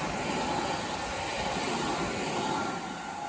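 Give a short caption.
Meitetsu electric train of three coupled sets running past, wheels clattering over the rail joints.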